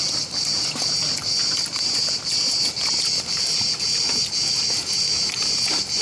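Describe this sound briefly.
Insects chirring steadily in a high band with a fast, even pulse, with scattered soft clicks and scuffs from a wild boar rooting and feeding close by.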